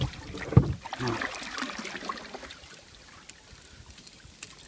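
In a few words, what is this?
canoe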